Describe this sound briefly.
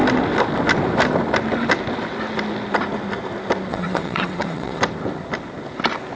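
Backfire Ranger X2 electric skateboard riding along a road.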